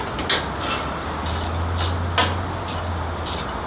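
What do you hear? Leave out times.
Hand ratchet wrench clicking in short runs as a bolt on a riding mower's engine is tightened.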